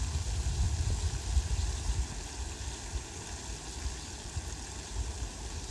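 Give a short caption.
Steady, faint hiss of fine water drops falling on petunia leaves and grass.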